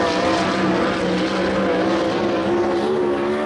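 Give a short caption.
Race car engines running continuously, several at once, their pitch wavering up and down as they are revved.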